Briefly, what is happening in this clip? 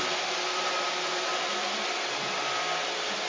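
iRobot robot vacuum running on a parquet floor.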